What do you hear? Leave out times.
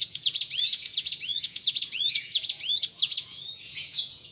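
Ciblek gunung, a prinia, singing a long, fast run of high, repeated chirps.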